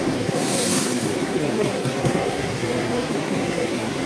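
Large diesel bus engine running close by with a steady deep rumble. A short hiss comes about half a second in.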